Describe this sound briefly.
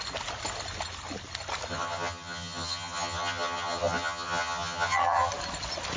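Hunting beagles giving short, pitched bays.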